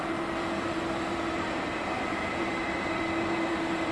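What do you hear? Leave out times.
Steady whine and rush of a twin-engine Japan Airlines jet's engines or APU as the airliner is pushed back by a tug.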